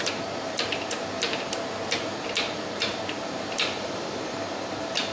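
Light, irregular metallic clicks and taps as small steel parts (a detent ball, spring and set screws) are handled and fitted onto the cast-iron housing of a milling machine gearbox.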